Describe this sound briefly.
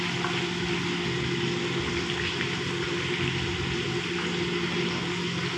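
Fish pieces coated in turmeric masala sizzling steadily in hot oil in a frying pan, with a steady low hum underneath.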